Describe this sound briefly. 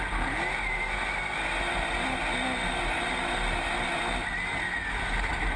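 Dirt late model race car's V8 engine heard from inside the cockpit, running loud and steady, with its pitch climbing a couple of times as the throttle opens.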